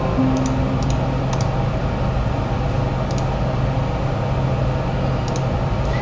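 A handful of sharp computer mouse clicks, spaced unevenly, over a low steady hum.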